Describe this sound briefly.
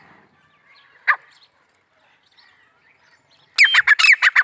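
Grey francolin calling. A run of sharp, evenly spaced notes opens the clip.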